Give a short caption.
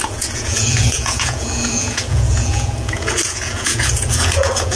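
Cardboard box and plastic packaging handled during an unboxing: irregular rustling, crinkling and small clicks as skincare tubes and boxes are lifted out, with a low steady rumble underneath.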